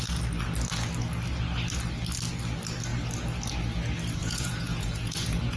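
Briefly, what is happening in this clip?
Wood campfire crackling.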